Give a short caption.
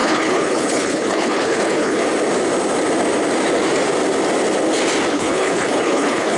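R32 subway train pulling out of a station and picking up speed.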